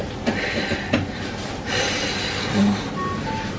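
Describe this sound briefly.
Woman in labour breathing through a contraction.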